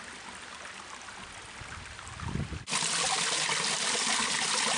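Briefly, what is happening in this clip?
Rainwater runoff flowing over volcanic rock slabs in a ravine bed, a steady rushing trickle. The ravine carries water only after days of heavy rain.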